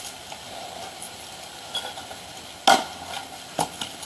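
A hatchet strikes wood on a chopping block once, sharp and loud, splitting kindling, followed by a lighter knock about a second later.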